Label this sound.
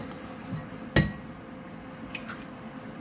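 knife chopping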